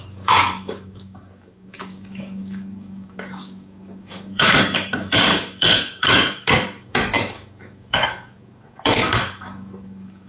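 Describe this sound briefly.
Metal knife and fork clinking and scraping against a plate while cutting food.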